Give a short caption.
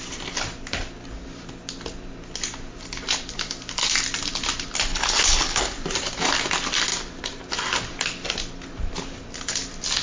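Trading-card pack wrappers being torn open and crinkled by hand, an irregular run of crackling and rustling that goes on throughout.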